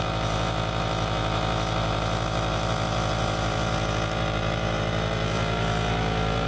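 Countertop vacuum sealer's pump motor running steadily, drawing the air out of a freezer bag before the seal is made. Its pitch climbs slightly near the end.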